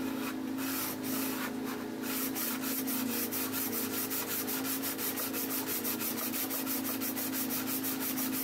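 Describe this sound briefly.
120-grit sandpaper on a flat board rubbed back and forth over the cast iron face of a Yanmar YM240 tractor cylinder head, to flatten the welded head.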